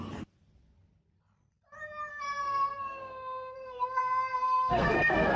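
A cat's long, drawn-out meow starting about one and a half seconds in and holding a steady pitch for about three seconds. Near the end a louder, noisier sound comes in under it and a person laughs.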